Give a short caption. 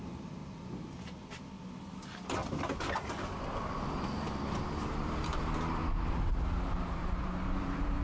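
Electric tram running, its traction motor whine gliding down in pitch as it slows.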